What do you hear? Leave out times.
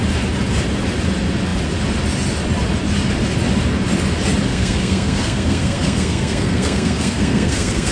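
Covered hopper cars of a freight grain train rolling past at a grade crossing: a steady rumble with the wheels clicking over the rail joints.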